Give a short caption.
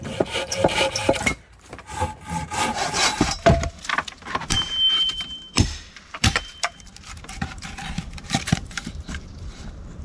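Logs scraping and rubbing against wood and soil as they are moved and set in place.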